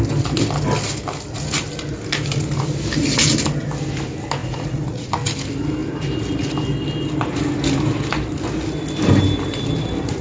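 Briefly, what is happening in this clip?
A rabbit nibbling and shuffling through dry grass stalks: irregular soft clicks and rustles, with a few louder knocks, over a low steady hum.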